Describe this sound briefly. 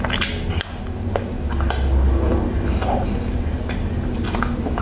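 Close-miked chewing and wet mouth sounds of someone eating.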